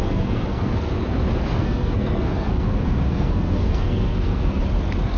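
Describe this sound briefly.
Steady low rumble of distant vehicle traffic, with wind buffeting the microphone.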